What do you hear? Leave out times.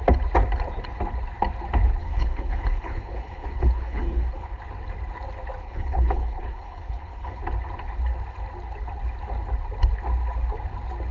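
Wind buffeting the microphone in a deep, steady rumble, with water washing past the hull of a small sailboat under way.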